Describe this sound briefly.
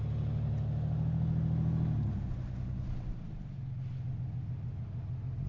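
Engines revving up and down under load as a yellow Jeep Cherokee pulls a stuck pickup and trailer through soft sand on a tow strap.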